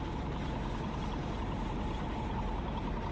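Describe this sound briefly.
Massey Ferguson 86 combine harvester running steadily, its engine and threshing gear making a dense, even drone.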